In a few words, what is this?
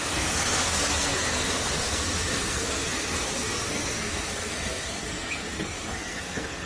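steam train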